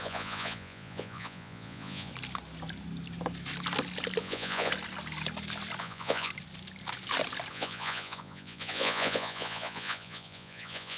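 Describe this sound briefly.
Soft sand-cement blocks crushed and crumbled by hand, gritty crumbs and powder crunching and pouring into a bowl with water in it, with wet splashing. Later on.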